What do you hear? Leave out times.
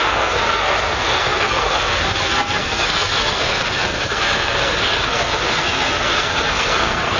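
Long intermodal freight train of container and swap-body wagons passing at speed: steady, dense noise of wheels on the rails and rolling wagons.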